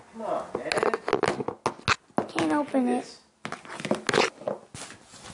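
Close handling noise: a run of sharp clicks, knocks and rustles, densest in the first half and again about two-thirds through. Between them a voice makes short unclear sounds.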